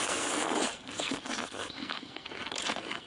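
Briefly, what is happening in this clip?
Close-up eating: biting and chewing sauce-soaked skewered food off bamboo sticks, with wet mouth noises in short bursts and a few sharp clicks.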